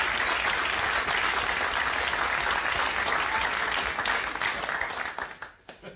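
Studio audience applauding, a dense patter of many hands clapping that thins out and dies away near the end.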